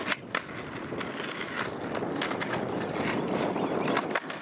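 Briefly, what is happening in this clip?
Skateboard wheels rolling over rough pavement in a steady grinding rumble.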